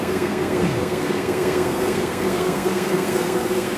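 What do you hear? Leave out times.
Offset printing press running steadily: a continuous mechanical rumble with a constant hum.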